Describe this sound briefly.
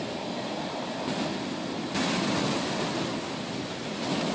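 Rough-sea surf breaking and washing up over a rocky beach: a steady rush of water that swells with each wave.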